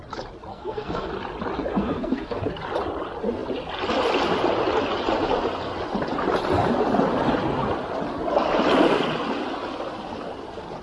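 Small sea waves washing and gurgling among shoreline rocks, surging up twice and then ebbing away.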